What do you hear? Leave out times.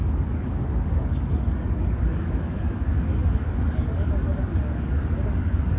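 Steady outdoor background noise dominated by a heavy low rumble.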